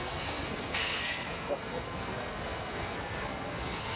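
Freight train's auto rack cars rolling past with a steady rumble of wheels on rail. Wheel squeal comes in three short bursts, the strongest about a second in.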